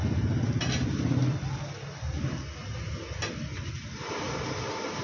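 Low rumbling background with faint voices, broken by two sharp clicks about a second in and about three and a half seconds in.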